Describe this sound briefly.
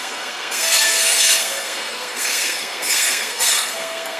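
Virgin Trains Class 390 Pendolino electric train rolling slowly over the station pointwork, its wheels squealing on the curves.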